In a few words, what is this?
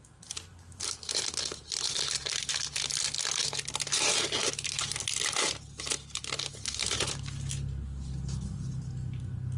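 foil wrapper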